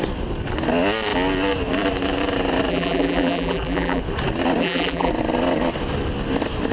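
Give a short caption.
A 2003 KTM SX 250 two-stroke motocross engine under way on a dirt track, its revs rising and falling over and over as the rider works the throttle and gears, with a few louder, higher-revving surges. Heard from a helmet-mounted camera.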